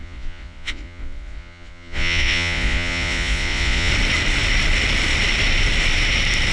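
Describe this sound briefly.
Wind buffeting a helmet-mounted camera's microphone, with a mountain bike rattling and its tyres rumbling over a dirt forest trail at speed.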